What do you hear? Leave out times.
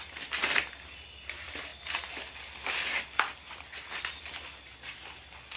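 Dry corn husks being torn and peeled off harvested cobs by hand, making irregular crackling rustles with a few sharp snaps.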